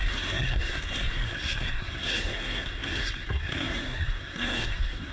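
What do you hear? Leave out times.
Dirt bike engine heard from on board, running hard and revving up and down as it rides over a motocross track, with rattling and knocks from the bike over the bumps and wind rushing on the microphone.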